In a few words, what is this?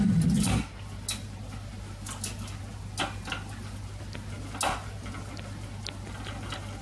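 record player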